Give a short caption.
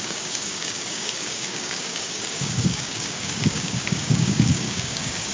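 Freezing rain falling steadily, a faint even hiss.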